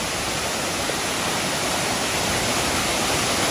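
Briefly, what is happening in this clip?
Waterfall cascading down a rock face into a pool: a steady rush of water that grows gradually louder.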